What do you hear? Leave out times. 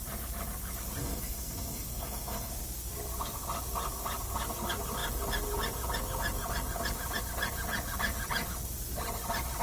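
Jeweler's piercing saw cutting out a metal monogram pendant on a bench pin.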